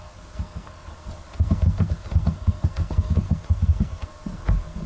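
Computer keyboard typing: a quick run of keystrokes starting about one and a half seconds in, ending with a single louder click near the end, over a faint steady whine.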